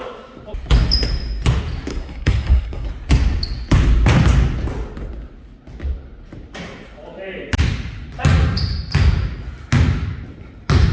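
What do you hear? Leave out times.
Basketball dribbled hard and fast on a hardwood court in quick, irregular clusters of bounces, with short pauses between moves. Brief sneaker squeaks come in now and then.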